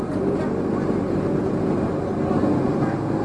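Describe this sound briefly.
Inside a NovaBus LFS hybrid city bus: the Cummins ISL9 diesel and Allison hybrid drive running steadily under road rumble and cabin rattles.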